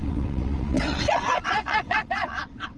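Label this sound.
car air conditioning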